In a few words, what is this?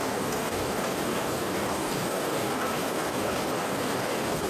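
soldering iron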